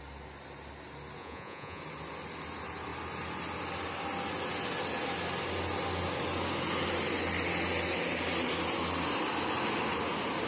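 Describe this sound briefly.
Northern Ireland Railways Class 3000 diesel multiple unit moving past along the platform.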